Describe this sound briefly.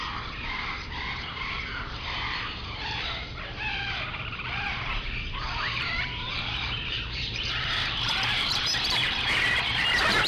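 Many caged parrots and small birds calling at once.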